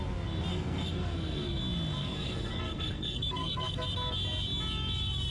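Motorcycles riding past slowly in procession, their engines rumbling steadily, with the pitch of one passing bike falling over the first two seconds. From about halfway, a run of short high toots at changing pitches joins in.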